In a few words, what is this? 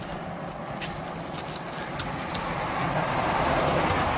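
traffic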